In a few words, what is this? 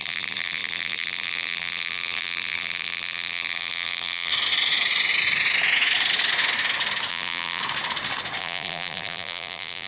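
model steam locomotive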